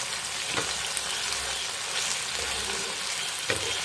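Chicken pieces sizzling in oil in a nonstick frying pan as a steel spoon stirs them, with a little of the meat's released water still cooking off. A few light knocks of the spoon against the pan come about a second in and again near the end.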